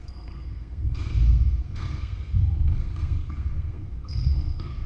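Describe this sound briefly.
Several basketballs bouncing irregularly on a hardwood gym floor, echoing in the large hall, with short high sneaker squeaks and distant voices.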